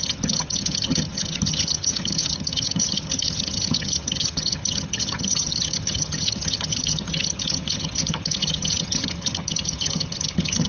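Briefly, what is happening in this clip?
Thin stream of water running from a kitchen faucet's pull-down spray head and splattering into the sink, a steady trickle with a dense patter of drips.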